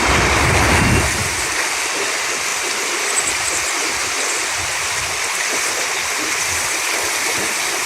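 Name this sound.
stream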